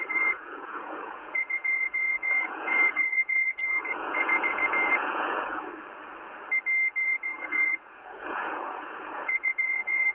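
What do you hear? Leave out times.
Shortwave Morse code from the M12 Russian spy station on a Kenwood R-1000 communications receiver.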